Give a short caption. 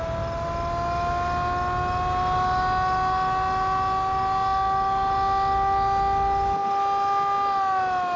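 Fire truck sirens winding up and falling in pitch, several overlapping.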